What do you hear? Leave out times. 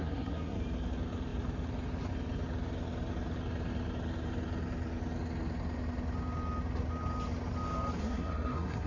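Iveco Tector 6 turbo-diesel engine of an Iveco Midirider bus idling steadily.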